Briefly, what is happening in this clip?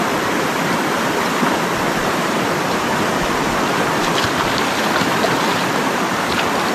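Mountain stream running over a stony riffle: a steady rush of water.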